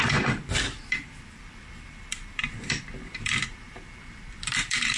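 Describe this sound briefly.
Plastic Lego Duplo pieces clicking, knocking and rattling as they are handled and pressed together, in irregular bursts of sharp clicks with short quiet gaps between.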